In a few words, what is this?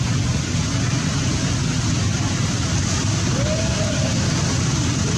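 background noise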